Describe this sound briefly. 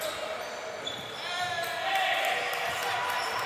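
Indoor volleyball rallies: the ball being struck and bouncing on a hardwood gym floor, with players' shouted calls and the echo of a large hall.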